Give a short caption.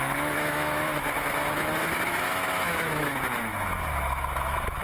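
Supermoto motorcycle engine heard from on board at race pace, revving up through the gears on the straights and dropping sharply under braking and downshifts into corners, again and again, over steady wind noise.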